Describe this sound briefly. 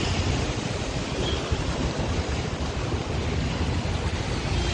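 Traffic on a flooded road.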